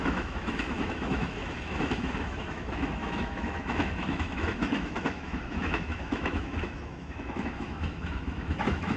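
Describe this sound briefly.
Kintetsu Ise-Shima Liner express train pulling out of the station: its traction motors whine steadily higher in pitch as it gathers speed, and its wheels clack over the rail joints.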